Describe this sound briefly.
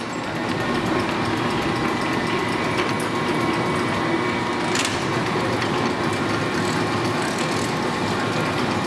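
1973 Lodge & Shipley 2516 hollow-spindle lathe running under power: a steady mechanical din carrying faint whining tones.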